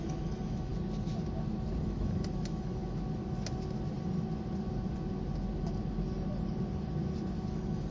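Airbus A319 cabin noise while taxiing: a steady drone and low rumble of the engines at taxi power and the cabin air system, with a steady whine through it and a few light ticks.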